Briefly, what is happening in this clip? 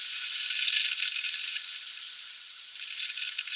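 Heavy rain on a window, sped up tenfold with the timelapse so that it comes out as a high, steady hiss.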